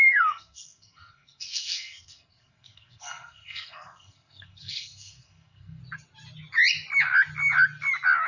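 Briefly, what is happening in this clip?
Pet cockatiel whistling.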